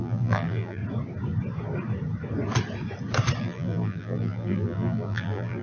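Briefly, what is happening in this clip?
Irregular computer mouse clicks and keyboard taps, about a dozen sharp clicks spread out, over a faint low hum.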